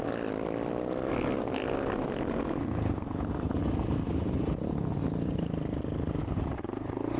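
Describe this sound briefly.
Suzuki DR650 supermoto's single-cylinder four-stroke engine accelerating under way.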